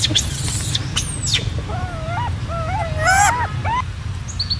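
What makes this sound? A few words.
monkey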